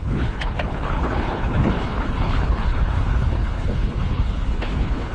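Wind rushing over the microphone on top of steady road traffic noise, the low rumble of vehicles on a city street, heard while riding.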